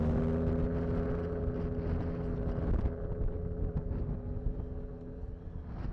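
A vehicle engine pulling steadily while driving over sand, with wind and tyre noise. The engine note drops away about two and a half seconds in.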